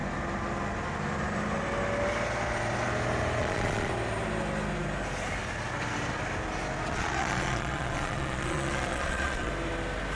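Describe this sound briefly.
Ashok Leyland tipper truck's diesel engine working as the truck moves over a rough haul road, its pitch rising and falling and growing louder as it comes close.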